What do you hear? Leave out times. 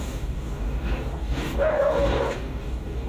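A dog barking, four separate drawn-out barks with a steady pitch.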